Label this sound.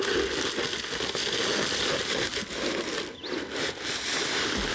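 rustling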